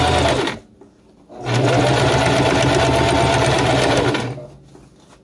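Small domestic electric sewing machine stitching through gabardine in two runs: a short burst of about a second at the start, a brief stop, then a longer run of about three seconds that builds up to speed and winds down.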